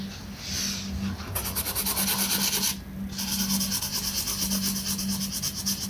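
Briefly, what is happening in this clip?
Coloured pencil scratching on colouring-book paper in fast back-and-forth shading strokes, in runs broken by short pauses, with a few light taps. A steady low hum runs underneath.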